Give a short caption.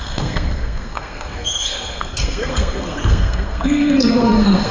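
Table tennis ball clicking off the paddles and the table in a rally, the hits ringing slightly in a large hall.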